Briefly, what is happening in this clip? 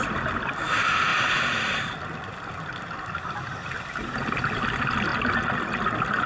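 Scuba divers breathing through regulators underwater.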